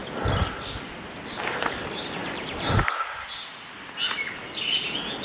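Footsteps on a dirt track about once every second or so, over an outdoor noise bed, with small birds chirping high in the background.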